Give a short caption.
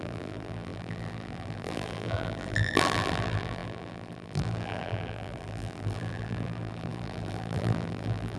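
Badminton rackets striking a shuttlecock in a rally.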